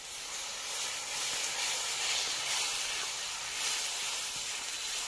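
Spiced masala for a young-jackfruit curry sizzling and hissing in hot oil in a wok, a steady frying hiss that grows louder about half a second in as it is stirred.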